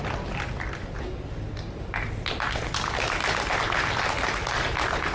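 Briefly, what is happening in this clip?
Audience applauding in two rounds.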